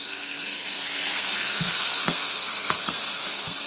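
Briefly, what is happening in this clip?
Mashed, boiled Indian olives (jalpai) hitting hot mustard oil in a non-stick wok: a loud frying sizzle that starts suddenly and carries on steadily, with a few short clicks through it.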